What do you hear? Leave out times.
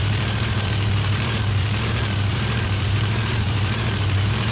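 Supercharged drag-racing engine idling, very loud and steady with a slightly uneven low beat, heard close up from its hood, with a thin steady whine above it.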